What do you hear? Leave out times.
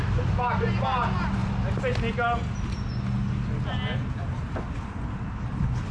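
Youth baseball game sounds: distant shouting voices of players and spectators.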